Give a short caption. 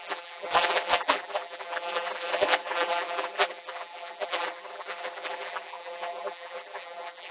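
Scrap and rubbish being gathered up: irregular clatter, knocks and rustling throughout, thin and with no low end.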